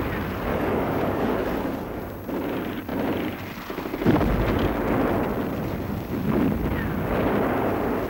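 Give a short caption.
Battle sounds: a continuous rumbling din of artillery fire and shell explosions.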